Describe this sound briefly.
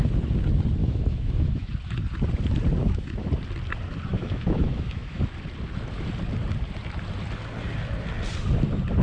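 Wind buffeting the microphone and water rushing along the hulls of an F27 trimaran under sail.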